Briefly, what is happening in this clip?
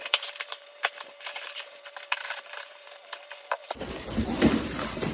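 Large cardboard shipping box being handled: a run of small clicks and taps on the cardboard.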